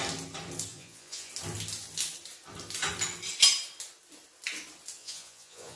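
Metal clicks and clinks of a towel radiator's top valve fitting being unscrewed by hand, with water spattering and dripping as the fitting opens under pressure. The sharpest clink comes about three and a half seconds in.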